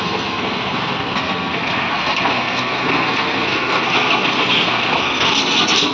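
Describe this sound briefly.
Road traffic passing close by: a mix of vehicle engines and tyres, including a motorcycle.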